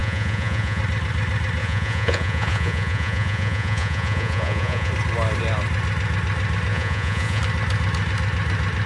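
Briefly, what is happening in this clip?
Vehicle engine idling steadily, heard from inside the vehicle's cab.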